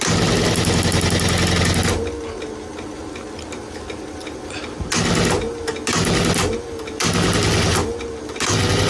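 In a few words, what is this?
sewing machine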